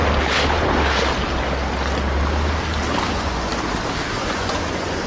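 Rushing river water with wind rumbling on the microphone, the wind rumble easing off about three seconds in.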